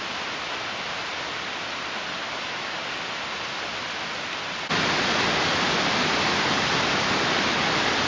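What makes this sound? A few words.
creek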